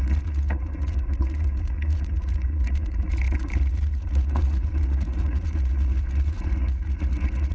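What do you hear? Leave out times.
Heavy, steady wind rush on the microphone of a camera riding with a bicycle on a fast downhill, strongest in the deep low end, with a few brief rattles.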